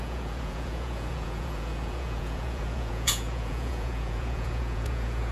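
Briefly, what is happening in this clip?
Steady low rumble of a Shonan Monorail 5000 series car heard from inside the passenger cabin, a rubber-tyred suspended monorail in motion.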